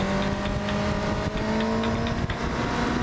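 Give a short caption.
Honda CBR600 F4's inline-four engine running hard under way.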